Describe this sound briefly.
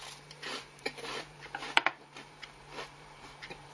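Buttered toast being bitten and chewed.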